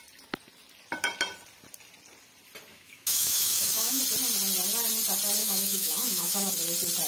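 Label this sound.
frying food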